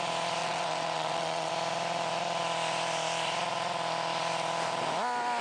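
Sport motorcycle engine idling steadily, sped up and pitched high by fast-forward playback, then revving up in a rising pitch about five seconds in as the bike pulls away. The engine sound cuts off abruptly near the end.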